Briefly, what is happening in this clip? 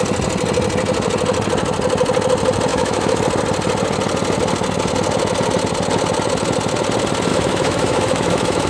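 Small engine of a bamboo train (norry) idling steadily at an even speed while the cart stands still on the rails.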